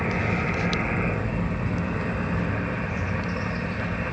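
Amateur radio transceiver's speaker giving a steady hiss of band noise (static) on an open frequency, with no station answering the CQ call.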